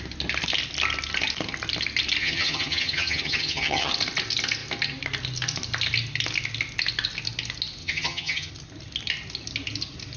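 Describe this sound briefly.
Banana dough balls deep-frying in hot oil in a metal wok.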